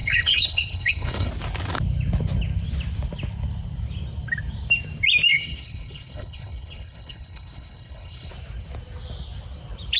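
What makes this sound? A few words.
bulbul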